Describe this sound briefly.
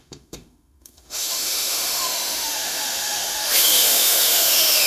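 Power drill boring through aluminium brackets into an aluminium seat back brace, the brackets' holes guiding the bit.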